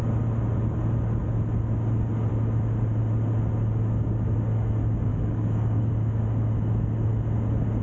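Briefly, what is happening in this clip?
Suzuki GSX1250FA's inline-four engine running steadily at cruising speed, a constant low drone mixed with wind and road noise.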